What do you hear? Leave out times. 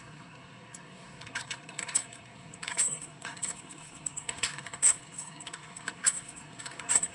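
Metal key blanks clinking and tapping against each other and the metal pegboard hooks as they are handled and hung up, with the rustle of plastic key-blank bags.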